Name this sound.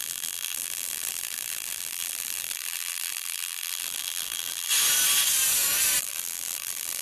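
chainsaw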